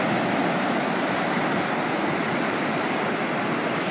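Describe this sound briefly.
Small surf breaking and washing up a sandy beach.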